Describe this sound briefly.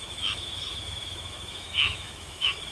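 Night insect chorus of crickets: a steady high trill.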